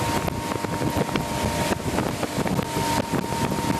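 Motorboat running at speed while towing a water skier, with wind buffeting the microphone and the wake rushing behind the boat.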